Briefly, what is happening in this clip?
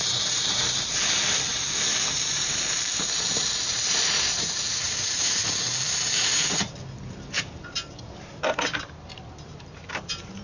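Stick-welding arc from a homemade single-transistor inverter welder burning a 2 mm electrode on steel.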